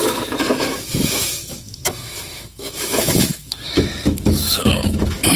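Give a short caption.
Wooden boards and wood chips being handled.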